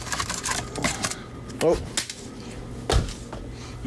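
Candy bars being pulled from a shelf display box: rapid clicking and rustling of wrappers and cardboard, then a sharp click and a louder knock near the end.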